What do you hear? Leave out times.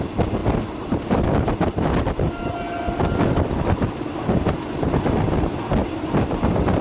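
Passenger train running along the track, heard from inside the carriage: a continuous, dense rattle of wheels and carriage on the rails.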